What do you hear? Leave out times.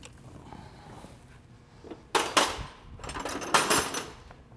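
Hand tools and metal fittings being handled while a car's fuel line is disconnected from the fuel filter.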